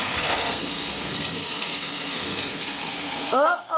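Water running from a newly fitted bathtub spout into the tub, an even rush that stops suddenly about three and a half seconds in.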